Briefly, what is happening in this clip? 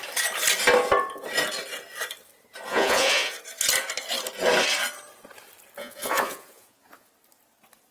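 A loud bout of kitchen clattering and knocking. Later comes a kitchen knife chopping vegetables on a wooden cutting board.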